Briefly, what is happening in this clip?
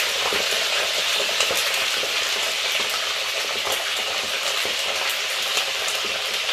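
Fish pieces frying in hot oil in a stainless steel frying pan.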